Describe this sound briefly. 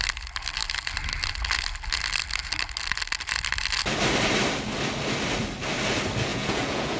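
Severe thunderstorm wind and driving rain lashing a car, heard from inside: a dense, steady rush of wind and rain on the body and windshield.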